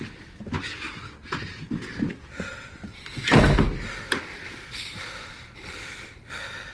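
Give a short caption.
A person breathing hard in short, quick gasps.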